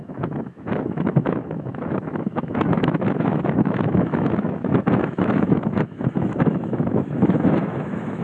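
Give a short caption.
Strong gusty wind buffeting the microphone, an uneven rumble that swells and dips throughout.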